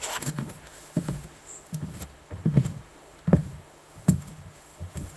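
Footsteps of a person walking through thick brush: a dull thump about every three quarters of a second, with a few sharp clicks and rustles between the steps.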